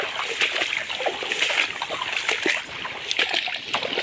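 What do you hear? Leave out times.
Footsteps through waterlogged, grassy ground: irregular splashes and sloshing mixed with grass rustling against the legs.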